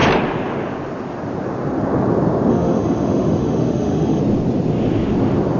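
A single loud gunshot from a hunting gun fired at a hazel grouse, its blast dying away in a rolling echo over about a second, followed by a steady low rumbling noise.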